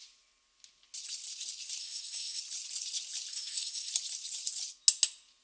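Seasonings being stirred in a stainless steel bowl: a steady scraping swish with many small ticks for about four seconds. Then two sharp taps come close together, the loudest sounds here.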